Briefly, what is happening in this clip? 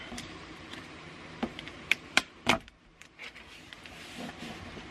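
Packing tape being cut with a key and peeled off a cardboard box: irregular crackling, tearing and scraping, with many sharp clicks and taps on the cardboard.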